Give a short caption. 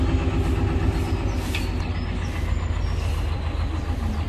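Narrowboat engine running steadily under way, a low throb with no change in speed.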